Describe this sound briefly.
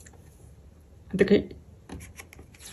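A page of a hardcover photo book being turned by hand.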